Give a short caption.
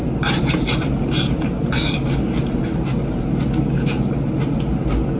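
Eating sounds: a white plastic fork scraping and clicking in a salad bowl, with chewing, in short scattered strokes over a steady low hum.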